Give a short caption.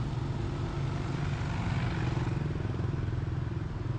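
Street traffic: motorbikes and a car passing one after another over a steady low rumble.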